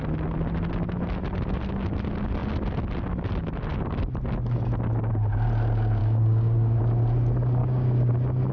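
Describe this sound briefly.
Mazda MX-5's four-cylinder engine pulling under load, with wind noise.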